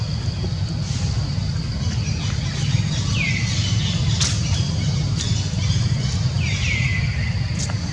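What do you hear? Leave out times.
Birds calling in forest.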